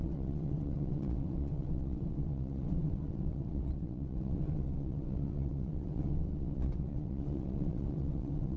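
Cabin noise inside a Boeing 737-900 in flight during descent, heard beside the wing: its CFM56-7B turbofan engines and the airflow make a steady, loud low rumble with a constant hum through it.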